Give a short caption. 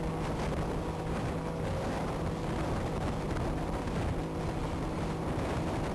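Outboard engine of a 17-foot Key West center-console boat running steadily under way in rough water.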